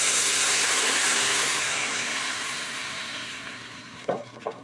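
Chicken stock poured into a hot Instant Pot on sauté mode, sizzling loudly as it hits the pot and fading away over a few seconds as it deglazes the rice, chicken and onion. A couple of short knocks near the end.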